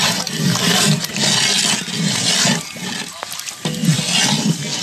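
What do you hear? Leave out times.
A long-handled metal ladle stirring thick, wet chicken masala in a large aluminium pot.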